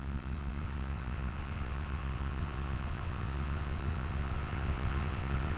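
BNSF GE Evolution-series (Gevo) diesel freight locomotives approaching at a distance: a low, steady rumble that grows slightly louder.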